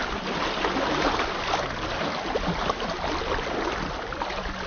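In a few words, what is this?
sea waves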